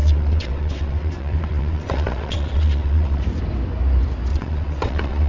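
Tennis balls struck by racquets in a baseline rally: two sharp, loud racquet hits about three seconds apart, with fainter hits and ball bounces between them, over a low rumble.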